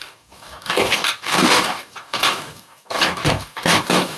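A large, heavy tin-plated metal can being gripped and tipped over on a wooden tabletop: a few separate scrapes and knocks, about a second in, again near the middle, and a cluster near the end.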